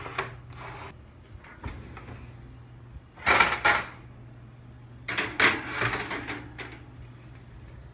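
An oven door opened with a loud metallic clatter about three seconds in, then a metal baking sheet slid onto the oven's wire rack with a second run of scraping and clanking, over a steady low hum.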